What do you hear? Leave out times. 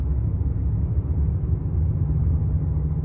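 Cabin noise inside a moving Nissan car: a steady low rumble of tyres on the road and the engine.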